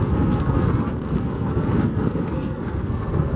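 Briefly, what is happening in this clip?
An Airbus A330-200's Rolls-Royce Trent 700 turbofan engines at taxi power, a steady low rumble that rises and falls slightly.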